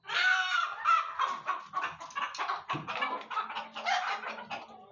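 Crossbred ayam ketawa (laughing chicken) rooster, with pelung and bangkok blood, crowing one long crow of rapid, stuttering notes that lasts nearly five seconds.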